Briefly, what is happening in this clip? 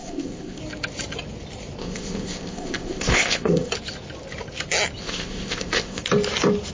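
Irregular clicks, taps and light rattling from a drop cable and hardware being handled on an aluminium ladder.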